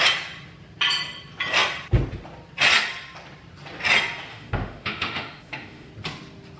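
Hands-on cleaning at a kitchen window ledge: several short swishes of spraying and wiping, two dull thumps a little after one and a half and four and a half seconds in, and a run of light taps and clicks near the end as items are handled.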